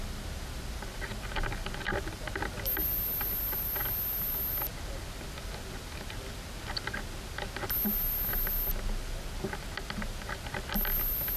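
Underwater sound picked up by an action camera: faint clusters of short clicks and ticks over a low rumble, with a thin high whine that comes on three times for a second or two.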